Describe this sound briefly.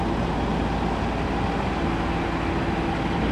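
Fire engine's diesel engine idling with a steady low rumble.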